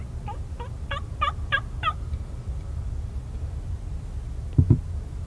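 Wild turkey gobbling once: a quick rattling run of about seven notes lasting about two seconds. Near the end, two short low thumps.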